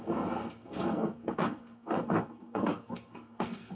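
A dog playing close to the microphone: an irregular run of sharp knocks and scuffs mixed with short low sounds from the dog.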